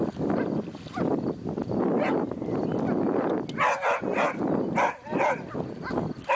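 A brown search-and-rescue dog, a Labrador type, gives a run of short, high barks and yelps starting about four seconds in. The barking is its alert on the person lying in the water.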